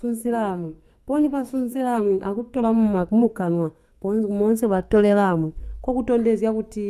...during the second day of our workshop, we talked at length about the culture among the Batonga and how it is passed on traditionally especially among women and children… in one of the one-to-one training sessions Lucia and Eunice record this beautiful conversation exchanging about what they learnt from their grandmothers…
a recording made during the one-to-one training sessions of a workshop on documentation skills convened by Zubo Trust; Zubo Trust is a women’s organization bringing women together for self-empowerment.